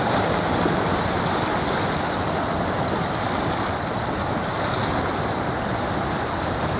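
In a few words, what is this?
wind and waves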